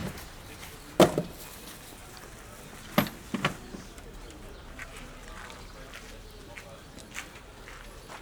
Maybachufer, Berlin, Deutschland - market walk
Soundscapes in the pandemic: walk over Maybachufer market, sunny afternoon in early spring, normally (and as you can hear from the many recordings around) this would be a crowded and lively place. not so now, almost depressed.
(Sony PCM D50, Primo EM172)
24 March 2020